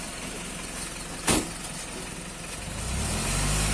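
Delivery truck's engine idling, then revving up and running louder about three seconds in. A single sharp knock sounds about one and a half seconds in.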